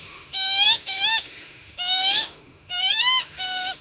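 Young Australian magpie begging for food from its parent: about six short, rising-then-falling calls in quick succession.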